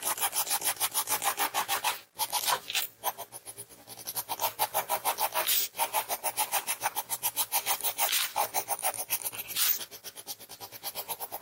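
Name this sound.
pencil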